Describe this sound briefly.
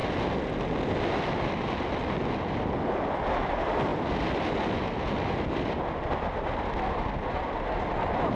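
Wind blowing across the microphone of a camera carried on horseback: a steady, loud rushing noise that never lets up.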